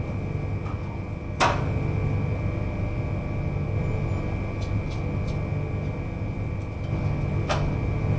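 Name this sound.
room tone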